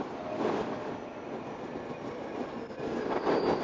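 Shizuoka Railway electric train running on the rails, a dense clatter of wheels and running gear, heard sped up and played backwards. It dips a little in loudness through the middle and rises again about three seconds in.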